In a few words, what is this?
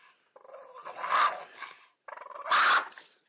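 dog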